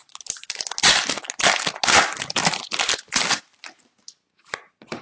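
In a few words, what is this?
card pack wrapper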